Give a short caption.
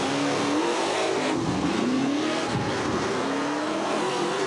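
Rock bouncer buggy engines revving hard, the pitch rising and falling again and again as the buggies claw up a steep rocky hill.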